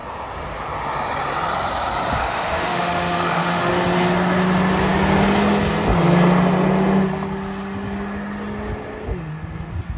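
Mercedes-AMG cars accelerating past on the track, the engine note swelling and rising in pitch, dropping once about five and a half seconds in at a gear change, then rising again before it falls away near the end.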